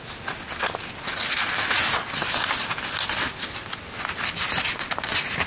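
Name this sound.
paper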